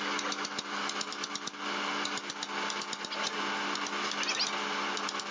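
A steel chisel being driven into a timber block with quick taps of a wooden mallet, cutting out a notch. The taps come in rapid bursts of sharp, ringing clicks, several a second, with short pauses between bursts.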